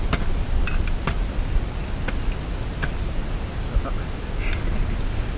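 Ice axe picks and crampon front points striking hard glacier ice: sharp, faint clicks at irregular intervals of about a second, as the tools are swung and kicked in.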